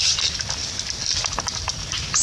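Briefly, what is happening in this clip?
Scattered short, high animal chirps and squeaks with small clicks, over a steady low rumble of outdoor background noise.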